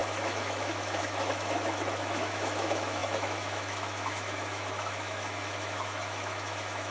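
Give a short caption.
Hotpoint HF8B593 front-loading washing machine tumbling wet laundry during its final rinse, the drum turning and water sloshing over a steady low hum.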